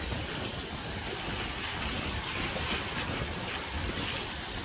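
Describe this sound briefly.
Gusty wind rumbling on the microphone over a steady rush of choppy water.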